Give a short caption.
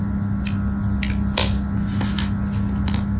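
Paper wrapping and cardboard packaging of a charging adapter being unwrapped and handled: irregular crinkling, rustling and small taps.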